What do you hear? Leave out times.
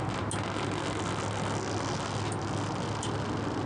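Floor jack letting down the front of a 1979 Chevrolet Caprice.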